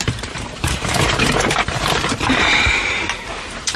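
Handling noise in a car: irregular rustling and scattered light knocks and clicks as someone shifts in the seat and handles a phone, with leaves of greenery brushing near the microphone. There is a brief squeak about two and a half seconds in.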